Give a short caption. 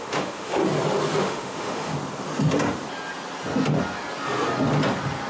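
Wooden drawers of a chest of drawers sliding open and pushed shut, one after another, with a knock as each one closes. There are about seven of these slides and knocks in all.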